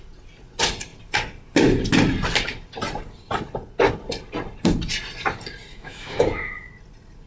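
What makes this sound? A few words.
classroom noise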